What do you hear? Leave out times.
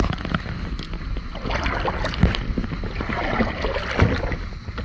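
Kayak on the water: lake water splashing and lapping against a plastic hull, with a few sharp knocks against the boat.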